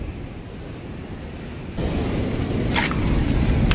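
Wind and surf noise on the microphone. It jumps abruptly louder about halfway through, and two short sharp knocks come near the end.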